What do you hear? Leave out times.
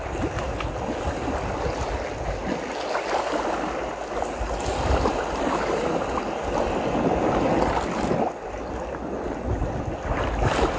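Wind buffeting the microphone over the wash of small waves lapping on a rocky shore.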